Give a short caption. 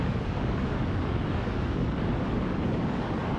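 Heavy wind noise on the microphone of a Kawasaki Z1000SX motorcycle at highway cruising speed, with the bike's engine and tyre noise buried beneath it. It holds steady throughout, with no rise or fall in engine speed.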